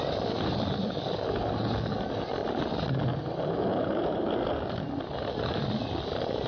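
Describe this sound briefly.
Plarail toy train's small battery motor and gears whirring as it runs along plastic track, its wheels rattling steadily.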